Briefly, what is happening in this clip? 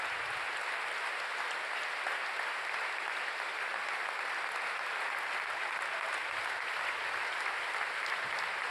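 Large audience applauding steadily in a standing ovation.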